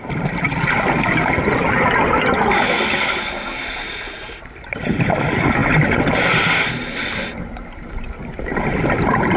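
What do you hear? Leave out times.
Scuba diver breathing through a regulator underwater.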